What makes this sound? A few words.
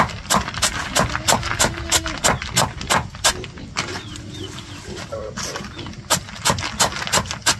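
knocking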